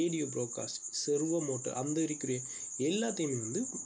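A man talking, with a steady, high-pitched trill running under the voice.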